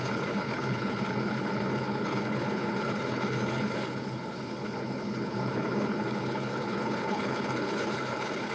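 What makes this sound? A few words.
rocket engine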